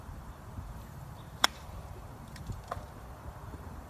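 Golf driver striking a ball off the tee: one sharp crack about one and a half seconds in, followed about a second later by a few faint ticks.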